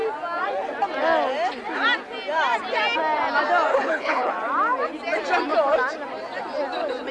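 Crowd chatter: many people talking at once, their voices overlapping into an unbroken babble.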